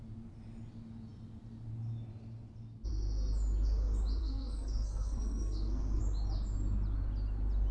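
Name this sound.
birds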